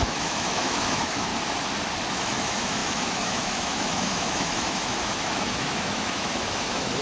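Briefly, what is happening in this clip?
Shallow river water spilling over a low stone weir in small falls and running over rock shelves: a steady rush.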